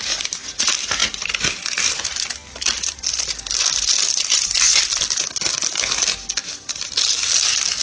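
Foil booster pack wrapper crinkling as it is handled and torn open, with the paper blister-card backing rustling near the start. It is a busy, crackling rustle full of small clicks.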